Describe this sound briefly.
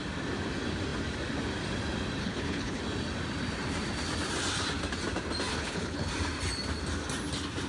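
CSX freight train of tank cars rolling past: a steady rumble of wheels on rail with clicking over the rail joints.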